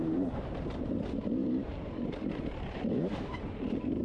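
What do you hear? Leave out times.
Enduro dirt bike engine heard from the rider's position, revving up and easing off over and over as it is ridden along a rough trail, its pitch rising and falling with the throttle.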